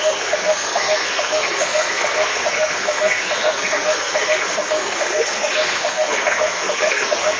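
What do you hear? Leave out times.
Aquarium water running steadily with a trickling, splashing hiss, as from a filter return or air bubbling at the surface.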